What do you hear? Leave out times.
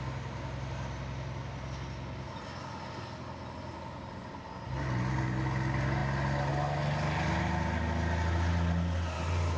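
Scania truck's diesel engine heard from inside the cab while driving.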